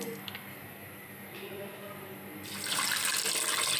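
Water poured from a jug into a cooking pot of raw chicken pieces and lentils, starting a little over halfway in and running on steadily.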